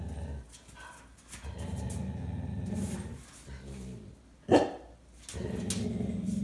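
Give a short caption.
Siberian husky growling in play: several long low rumbling growls broken by short pauses.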